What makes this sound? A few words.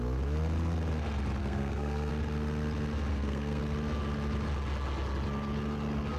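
ATV engine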